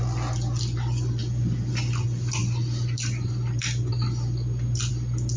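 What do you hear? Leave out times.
A person chewing food, with short wet smacks and clicks scattered through, over a steady low hum.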